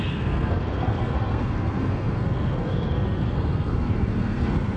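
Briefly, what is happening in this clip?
Busy street traffic: motorbikes, scooters and auto-rickshaws running past, with several short horn toots and voices of people around.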